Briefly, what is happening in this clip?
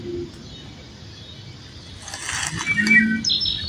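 A songbird chirping a few short rising notes.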